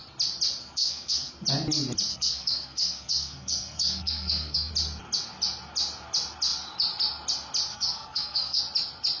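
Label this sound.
prinia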